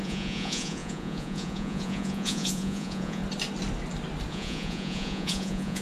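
Fresh lime squeezed by hand over raw fish in a stainless steel bowl: faint scattered drips and small wet squishes of juice, with one sharper knock a little before the end.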